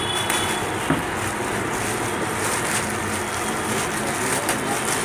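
Clear plastic wrapping crinkling and rustling as a sewing machine head is handled and turned, with scattered small crackles and one sharp click about a second in.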